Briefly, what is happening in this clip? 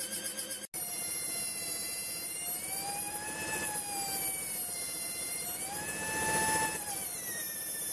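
Small air die grinder with a little grinding wheel, mounted on a lathe tool post, grinding the face of a medium carbon steel washer while the lathe turns in reverse.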